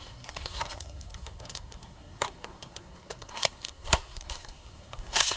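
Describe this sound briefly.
A plastic toy sniper blaster being cocked and fired again and again: a string of sharp plastic clacks and snaps at irregular intervals, some with a short ring.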